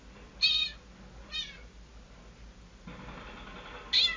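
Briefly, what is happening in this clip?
Recorded cat meows played by a cat prank app on a phone. There are three short meows.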